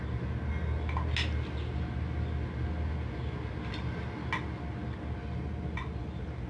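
A few light clicks and taps of small erasers being handled and set down on a tiled floor, over a steady low hum. The sharpest click comes about a second in, another about four seconds in.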